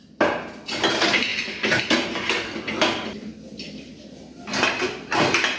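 Metal pressure cookers and their lids clattering and knocking together as they are handled and set into place: one long spell of clatter, then a shorter one near the end.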